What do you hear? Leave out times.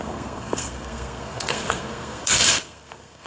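Handling noise from hands and a tool working on the plastic housing of a suitcase's telescoping handle: scattered light clicks.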